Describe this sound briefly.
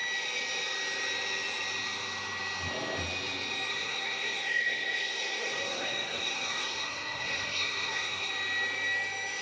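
Kirby G4 upright vacuum with its 10-blade aluminum fan running steadily, with a high whine over a rushing hiss as it is pushed over carpet.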